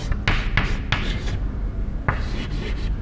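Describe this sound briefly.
Chalk writing on a blackboard.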